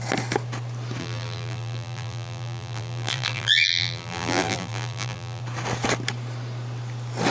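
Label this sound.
parrot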